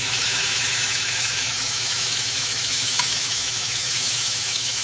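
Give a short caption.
Beef steak searing in hot oil in a frying pan, sizzling steadily.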